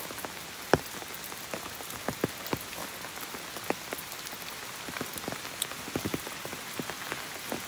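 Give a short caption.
Rain falling, a steady hiss with many irregular sharp taps of individual drops striking close by.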